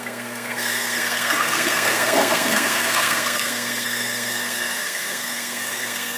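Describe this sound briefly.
Kohler Wellworth tank toilet flushing.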